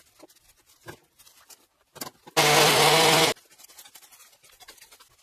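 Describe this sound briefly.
Honda walk-behind lawnmower's single-cylinder four-stroke engine running, heard in two short stretches.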